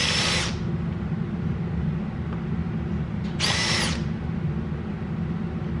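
Cordless drill with a countersink bit boring into the pilot holes of a wooden board: two short bursts of motor whine, each about half a second, one at the start and one about three and a half seconds later. A steady low hum lies underneath.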